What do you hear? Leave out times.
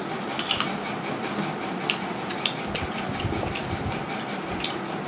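Eating by hand: fingers mixing rice and curry on steel plates and mouths chewing, heard as scattered soft clicks and smacks over a steady background noise.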